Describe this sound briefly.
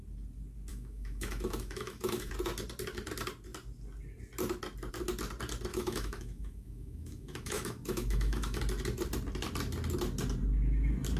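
Clicky typing on a keyboard with round, typewriter-style keycaps, in runs broken by short pauses.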